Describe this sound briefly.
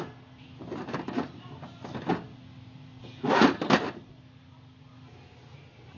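Plastic wrestling action figures being knocked together and slammed onto a toy ring's mat: an irregular string of sharp knocks and taps, with several louder hits.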